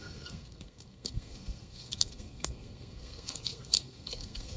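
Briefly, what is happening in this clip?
Wet fishing net being handled and picked through, with irregular rustling and crackling of the mesh, and small splashes and drips from live fish moving in a steel bowl of water.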